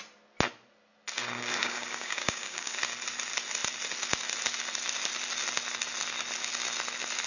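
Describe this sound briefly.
Stick welding with a 4 mm electrode on a SEDA MIG-200MDP multi-process welder at its maximum output. Two sharp clicks.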